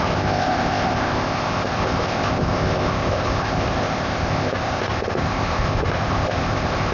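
Steady low background rumble, with a few light clicks or taps in the second half.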